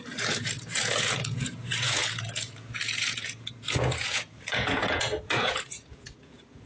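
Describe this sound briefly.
Plastic courier mailer bag crinkling and rustling in short, irregular crackles as it is handled and pulled open.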